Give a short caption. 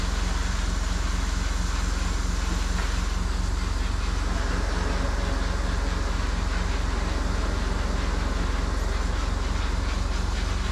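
Truck's diesel engine running steadily, driving the hydraulics of a truck-mounted loader crane as it lifts a load, with a constant low hum.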